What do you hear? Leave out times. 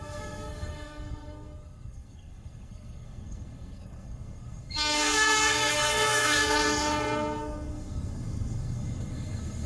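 Diesel locomotive air horn sounding two steady blasts.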